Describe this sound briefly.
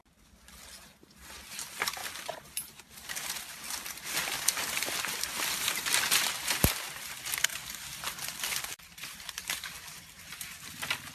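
Leaves and branches rustling, with many small twig snaps and crackles, as a man climbs up through bamboo and tree foliage.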